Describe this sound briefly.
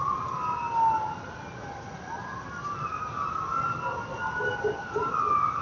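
Distant emergency vehicle siren in wail mode.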